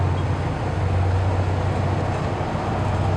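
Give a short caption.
Twin Scania diesel engines of a patrol boat running steadily at speed: a deep, even drone that swells slightly and falls back, with hull and water rush, heard from inside the wheelhouse.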